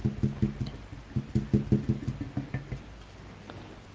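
Wet flat sponge dabbing a freshly painted metal number plate: a quick run of faint soft taps, about five a second, that stops about two and a half seconds in.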